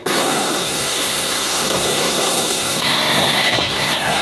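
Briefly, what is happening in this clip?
Stick-welding arc crackling and hissing on steel plate in several bursts.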